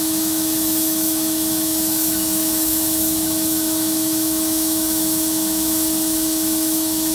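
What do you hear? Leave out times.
Glass bead blasting in a blast cabinet: the air blast gun's steady loud hiss as it strips paint and rust from a sheet-metal panel, over the steady hum of the cabinet's dust-collector vacuum.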